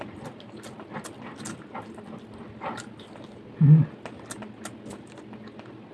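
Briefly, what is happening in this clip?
Close-up eating sounds of a person chewing rice and fish eaten by hand: wet mouth clicks and lip smacks scattered irregularly.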